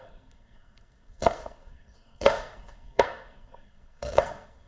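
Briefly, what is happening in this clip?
Large kitchen knife cutting an onion on a plastic cutting board.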